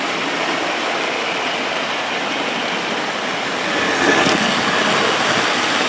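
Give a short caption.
OO gauge model Britannia locomotives and their coaches running on the layout's track: a steady whirring and rumbling of motors and wheels on rail.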